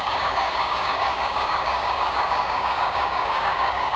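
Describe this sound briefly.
HO scale model train running on the layout's track out of sight, a steady, even rolling noise.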